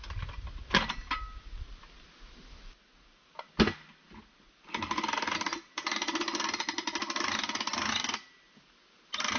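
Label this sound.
hatchet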